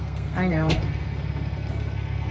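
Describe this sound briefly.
Dodge Ram pickup's engine idling steadily, a low even hum.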